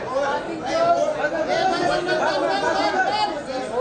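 Several voices talking over one another: steady crowd chatter with no single clear speaker.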